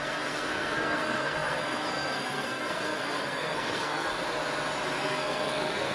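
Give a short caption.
Radio-controlled model construction machines running: a steady whine of small electric motors and gears over a continuous hiss.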